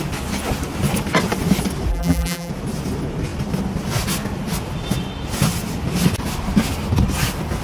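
A vinyl-like car seat cover being pulled and smoothed down over a rear seat backrest: soft, irregular rustling and rubbing. Two sharp knocks stand out, about one and a half seconds in and near the end.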